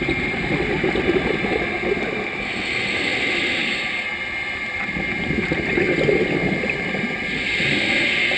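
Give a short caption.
Scuba regulator breathing heard underwater.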